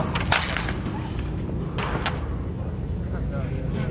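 Sharp crack of a wooden baseball bat hitting a pitched ball about half a second in, followed by a few fainter knocks around two seconds in.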